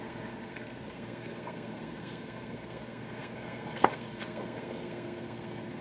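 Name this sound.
bird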